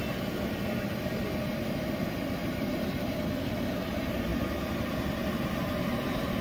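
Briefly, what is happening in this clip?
Street traffic noise.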